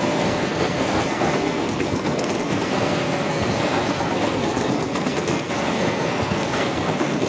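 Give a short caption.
Jumbo corrugated-carton printer slotter die cutter running in production: a steady, loud mechanical clatter with a faint steady whine, as die-cut cardboard sheets pass through the rotary die roll.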